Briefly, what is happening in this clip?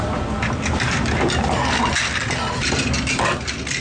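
Steel cleaver chopping a roast goose on a thick wooden chopping block: an irregular series of sharp knocks as the blade goes through the crisp skin and bone and hits the wood, over steady kitchen clatter.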